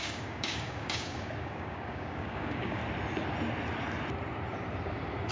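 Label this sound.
ambient noise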